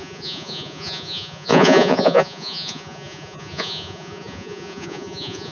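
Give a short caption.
Small birds chirping in short repeated notes, with faint clicks and rustles of hands working meat in a plastic tray.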